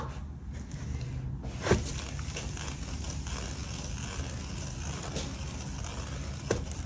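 Handling sounds as a wet-painted canvas is tilted and turned: three soft knocks, the loudest about one and a half seconds in, with light rustling over a low steady hum.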